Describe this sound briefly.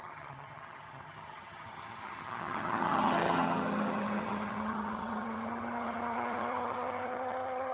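Porsche 718 Cayman GT4 RS's 4.0-litre flat-six.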